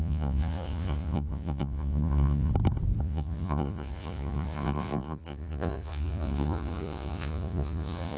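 A hooked rainbow trout splashing at the surface while a spinning reel is worked and a landing net goes into the water, with many irregular short clicks and splashes. A steady low hum runs underneath.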